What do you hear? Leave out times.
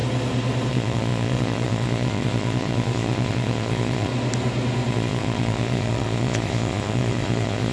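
Dixie Narco BevMax DN5800 drink vending machine's refrigeration unit running, a steady low mechanical hum.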